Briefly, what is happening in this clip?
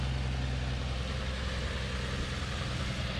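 1957 Chevrolet pickup's engine running as the truck moves slowly, its engine speed rising and easing a few times.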